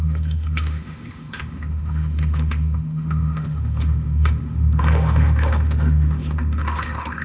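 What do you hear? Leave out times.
Fingers working an oily rubber seal onto a tractor's brake actuator rod: wet squelching and rubbing with small clicks, over a low rumble of handling noise.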